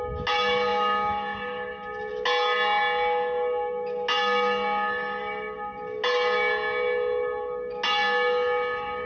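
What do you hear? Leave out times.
A single church bell in the tower of San Donato, Barolo, swung full in the Ambrosian style and rung a distesa for noon.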